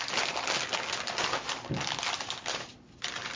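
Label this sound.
plastic bag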